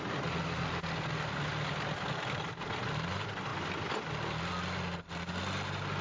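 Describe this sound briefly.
Diesel engine of a BMP-1 tracked infantry fighting vehicle running under load as it drives off-road, its pitch rising and falling.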